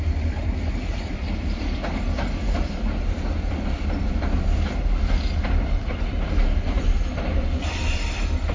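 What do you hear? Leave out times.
A single diesel locomotive, running light with no cars, approaching and crossing a steel railroad bridge slowly.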